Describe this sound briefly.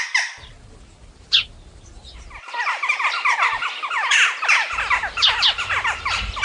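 Birds calling in groups of short, rapid notes.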